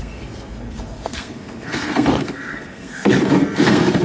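Crows cawing: a harsh call about halfway through, then a couple more close together near the end.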